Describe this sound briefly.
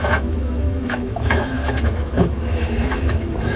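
Knife cutting along the edge of a 2 mm cork sheet, irregular scratching and crackling strokes with scattered sharp clicks.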